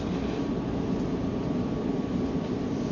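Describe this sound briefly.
Steady low rumbling background noise of the room, unchanging throughout, with a faint thin steady tone above it.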